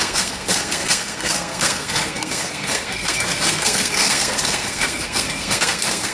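Handling noise from a handheld camera carried by a walking child: a dense, roughly rhythmic rustling and knocking as the microphone rubs and jolts with his steps.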